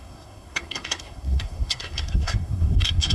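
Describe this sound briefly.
A hand ratchet wrench clicking in irregular runs of short ticks while bolts are worked loose on the top end of a Caterpillar 3406B diesel engine.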